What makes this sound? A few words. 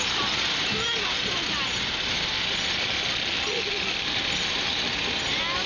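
vehicle horn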